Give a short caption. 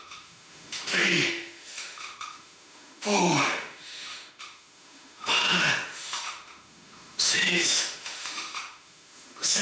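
A man grunting and breathing out hard with the effort of each pull on a cable pulldown machine.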